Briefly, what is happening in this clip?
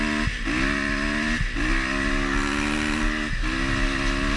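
Honda CRF450R dirt bike's four-stroke single-cylinder engine heard up close from the bike while riding, revving up and down over and over as the throttle opens and closes and the gears change.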